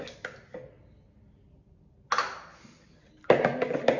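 Raw eggs poured into a large mixing bowl with a few soft clinks, and a single louder knock about two seconds in. From about three and a half seconds, a wooden spoon beats the eggs against the bowl in quick, regular strokes.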